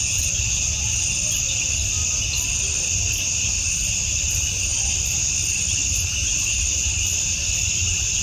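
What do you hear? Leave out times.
Steady night chorus of crickets chirping continuously in two high-pitched bands. A few brief sharp clicks are scattered through it and stand out as the loudest sounds.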